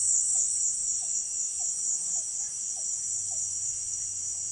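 Steady high-pitched insect chorus of crickets or cicadas, pulsing slightly, with a bird repeating a short falling whistle about every half second that stops a little after halfway.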